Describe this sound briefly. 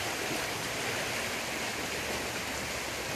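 Shallow creek running over rocks.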